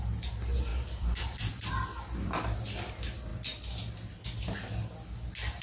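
A steel spoon tapping and scraping against a small steel bowl as pistachios are spooned out and dropped into a steel mixer-grinder jar: a scatter of light clicks, faint, over a low hum.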